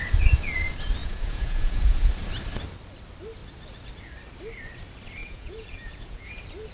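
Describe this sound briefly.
Small birds chirping and calling in forest.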